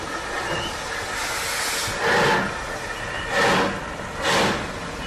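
Midland Railway 4F 0-6-0 steam locomotive No. 43924 pulling away from a standstill. Its exhaust chuffs start about two seconds in and come four times, each quicker after the last, over a steady hiss of steam as the train gathers speed.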